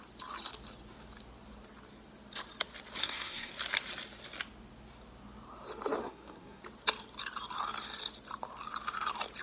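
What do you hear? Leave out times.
A person chewing mouthfuls of crushed ice: irregular crunching and crackling, with a few sharp cracks now and then.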